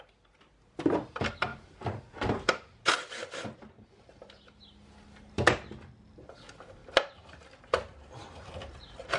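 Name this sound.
impact driver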